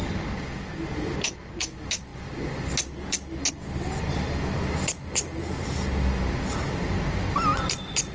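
Sharp mouth clicks in quick runs of three, three, two and two, made to coax a baby to smile, over a steady low hum. A brief squeak comes just before the last pair.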